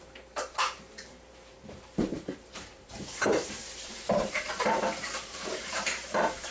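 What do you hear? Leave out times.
Irregular knocks and clinks of kitchen utensils and dishes, with a wooden rolling pin bumping on a floured wooden table as pie-crust dough is rolled out.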